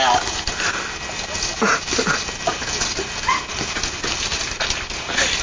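A man's exaggerated vomiting noises: a loud, wavering, bleat-like retching cry at the start, then a couple of short gagging sounds that drop in pitch a little over one and a half seconds in.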